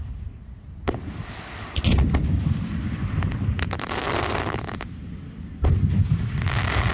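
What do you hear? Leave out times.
Aerial firework shells bursting overhead.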